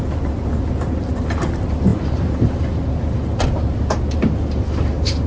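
Steady low drone of an airliner cabin in flight, with a few soft clicks and rustles over it.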